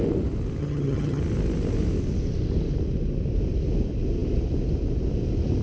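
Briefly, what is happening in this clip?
Wind rushing over the camera microphone in paraglider flight, a loud steady rumble.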